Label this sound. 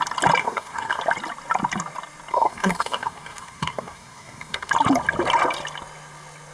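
water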